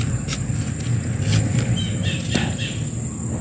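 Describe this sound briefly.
Garden ambience: a steady high insect trill with faint bird chirps, under a low rumble and a few short clicks and scrapes as soil is dug with a hand trowel and fingers.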